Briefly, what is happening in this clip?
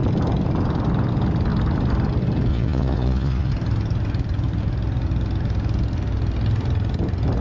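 A roll-on/roll-off ferry's engines running with a steady low drone as the ship comes in to the pier.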